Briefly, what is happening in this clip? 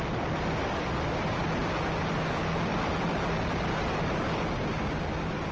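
Wind rushing over the onboard camera microphone of a Multiplex TwinStar RC plane in flight.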